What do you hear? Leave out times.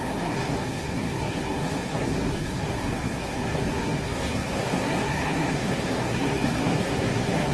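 Freight train passing.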